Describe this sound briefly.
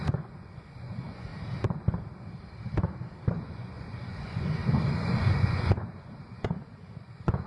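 Aerial fireworks shells bursting in a rapid, irregular string of loud booms over a low rumble.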